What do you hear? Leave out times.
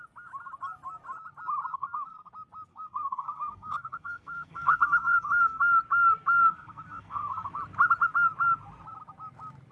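Zebra doves cooing: rapid, rippling series of soft pitched notes, with phrases from more than one bird overlapping as they answer one another, and two short lulls.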